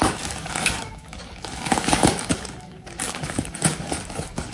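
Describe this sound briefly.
Plastic parcel wrapping and clear tape crinkling and rustling as it is cut open with a box cutter and scissors, with scattered sharp clicks.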